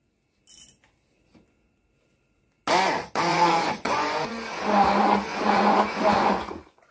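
Hand-held stick blender puréeing cooked pumpkin and eggs in a plastic beaker. It starts about three seconds in, cuts out briefly twice at first, then runs with its motor pitch sagging and wavering, and stops just before the end.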